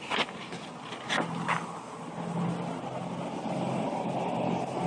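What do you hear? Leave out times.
A road vehicle passing by.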